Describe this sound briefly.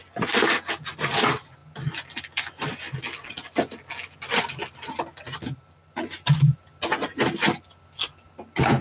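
Panini Select football card packs and their box being handled: a run of sharp crinkles, crackles and rustles of foil wrappers and cardboard.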